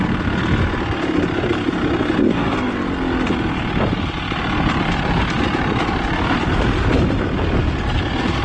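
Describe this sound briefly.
Dirt bike engine running at low speed on a rough trail, the revs rising and falling with the throttle.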